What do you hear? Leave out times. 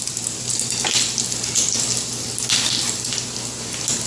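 Breadcrumb-coated potato, rice and egg kebabs deep-frying in hot oil in a frying pan over a medium flame: a steady sizzle with frequent sharp crackles.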